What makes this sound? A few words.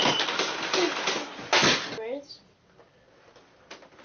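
shouting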